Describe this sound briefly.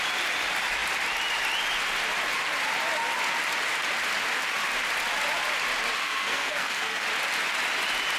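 Concert-hall audience applauding steadily, with scattered voices calling out over the clapping.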